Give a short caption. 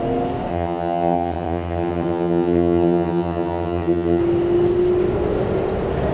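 Keikyu New 1000 series train's Toyo IGBT-VVVF inverter and traction motors accelerating away from a station, heard inside the passenger car.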